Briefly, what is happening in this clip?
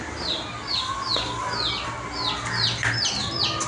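Chicks peeping faintly.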